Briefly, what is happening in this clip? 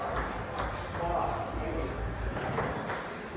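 Table tennis rally.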